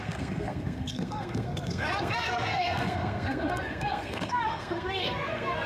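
Basketball game sounds on a hardwood court: distant voices calling out, and one sharp bounce of the ball about four and a half seconds in.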